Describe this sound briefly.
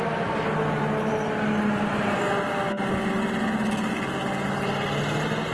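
Steady mechanical motor hum, several tones drifting slowly up and down in pitch.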